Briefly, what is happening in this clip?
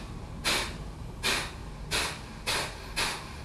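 Kapalabhati breathing: a man's sharp, forceful exhalations through the nose, pushed out by contracting the stomach, each a short hiss with the inhale barely heard.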